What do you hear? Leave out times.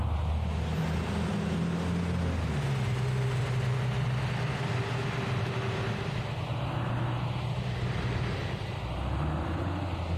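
Diesel city transit bus engine running as the bus drives off, its low drone changing pitch a few times and slowly fading, with car traffic passing.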